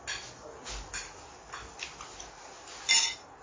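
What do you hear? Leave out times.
Close-up eating sounds: scattered short, wet mouth clicks and smacks from chewing, with the odd light click of tableware.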